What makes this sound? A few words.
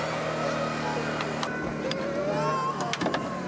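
hydraulic power unit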